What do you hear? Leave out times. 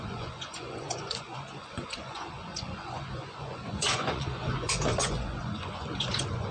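Cooked green mussel shells clicking and clacking as they are picked from a stainless steel pan and pried open.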